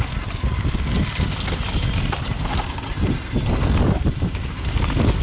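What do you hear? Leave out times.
Wind buffeting the microphone on a fast mountain-bike descent, over the rattle and knocks of an Orange Stage 6 full-suspension bike and its tyres rolling over a dirt trail strewn with leaves.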